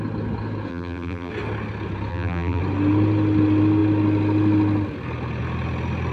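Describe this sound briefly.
Heavy diesel engines of a Bharat Benz tipper truck and a JCB backhoe loader running, the engine note rising and falling several times as the machines work.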